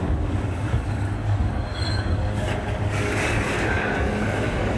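Double-stack intermodal freight train rolling past close by: a steady low rumble of steel wheels on rail, with a faint high wheel squeal briefly around the middle.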